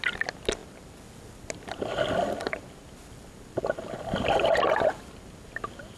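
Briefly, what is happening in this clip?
Sea water sloshing and gurgling around a camera moving at the surface, half in and half out of the water, in irregular bursts.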